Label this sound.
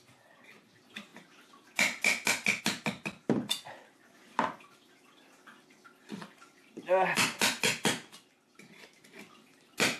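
hammer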